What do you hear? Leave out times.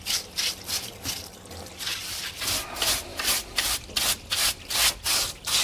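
Scrubbing the oily gearbox casing with a brush soaked in cold cleaner.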